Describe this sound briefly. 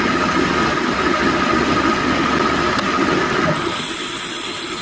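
TV-16 benchtop metal lathe running with a steady mechanical hum of motor and gears while a small brass part in its chuck is turned, drilled and filed.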